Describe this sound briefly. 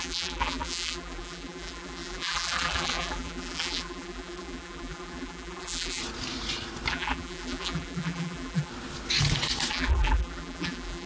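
Pages of a paper notebook with glued-in worksheets being turned by hand.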